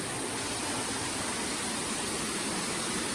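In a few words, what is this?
river rapids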